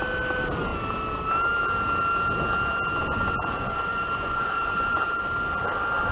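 Small electric motor whining steadily at a high pitch; the pitch dips briefly about a second in and then comes back up, over a rough background rush.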